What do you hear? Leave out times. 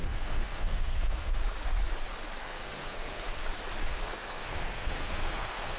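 Stream-side ambience.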